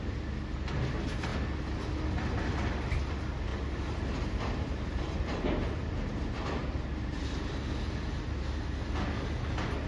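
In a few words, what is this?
ferry vehicle deck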